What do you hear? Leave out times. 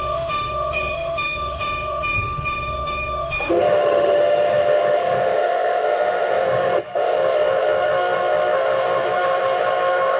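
Rio Grande K-36 No. 484, a narrow-gauge 2-8-2 steam locomotive, working slowly with a rhythmic exhaust chuff.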